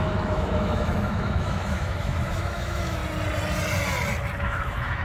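Electric motor of a PGWW 9352 RC speedboat whining faintly as the boat runs fast across the water, its pitch shifting as it goes, over a steady low rumble.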